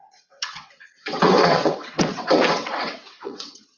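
Rustling and handling noise close to a microphone, in several bursts with a few short knocks, loudest about one and a half to two and a half seconds in.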